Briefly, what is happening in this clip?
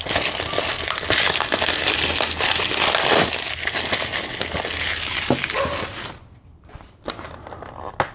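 Clear plastic shrink wrap crinkling as it is crumpled in the hands.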